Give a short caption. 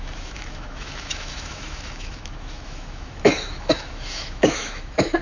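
A teenager's fit of coughing, brought on by smoking a cigarette.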